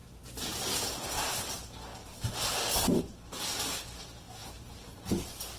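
Rustling and scraping of foam and plastic packaging being handled, in several bursts, with a sharp knock about two and a half seconds in.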